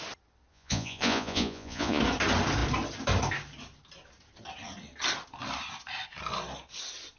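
A pug growling and barking in a small bathroom, loudest in the first few seconds and softer after about four seconds.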